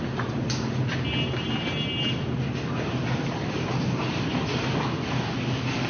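Steady low hum and rushing noise of electric ceiling fans running in a cattle shed, with a couple of sharp clicks and a brief high whistling tone between about a half and one and a half seconds in.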